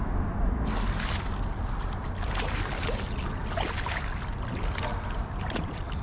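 Water sloshing and splashing against a kayak hull, over a steady low rumble; the splashy hiss starts about half a second in.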